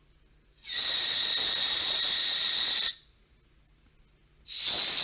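Aerosol spray can blasting through a thin straw into a carburetor's jets and passages to flush them out: a long hiss of about two seconds, then a second, shorter hiss near the end.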